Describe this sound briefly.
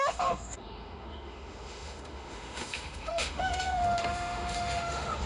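Domestic goose honking.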